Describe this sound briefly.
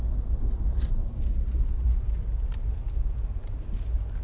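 Passenger train running along the track.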